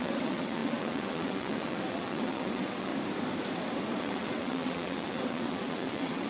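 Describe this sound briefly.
Steady, even rumble of a large warehouse store's interior, with no distinct events standing out.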